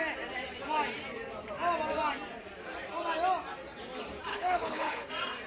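People talking and chattering.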